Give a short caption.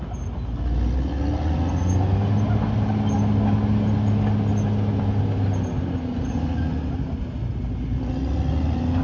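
CAT D6R crawler dozer's diesel engine running under load as the dozer pushes soil with its blade, its pitch rising and falling as the revs change.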